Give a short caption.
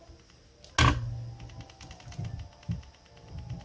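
Fly-tying bobbin and vise being handled as thread is wrapped onto a hook: scattered sharp clicks and several louder knocks over an intermittent low rumble.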